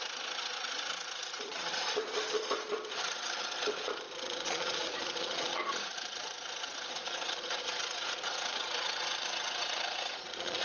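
Excalibur scroll saw running, its thin reciprocating blade cutting through a thin board held down on the table. A steady, fast stroking noise, with a few louder clicks between about two and six seconds in.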